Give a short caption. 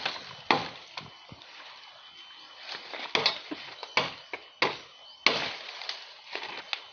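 Irregular knocks, cracks and rustles of dry sticks, stalks and dead leaves being broken and handled, with a louder sharp crack now and then.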